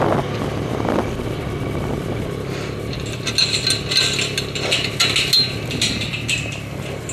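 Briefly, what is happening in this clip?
Motorcycle engine idling steadily, with two brief swells in level.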